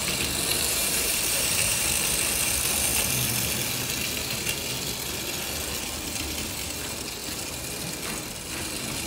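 1960s Tri-ang clockwork toy train running on its track: the wound-up spring motor and gears whirring steadily as the locomotive pulls its wagon, a little softer in the last few seconds.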